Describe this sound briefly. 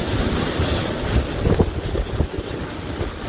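Hurricane-force eyewall wind howling and buffeting a car, with rain and small debris pelting the body and windshield.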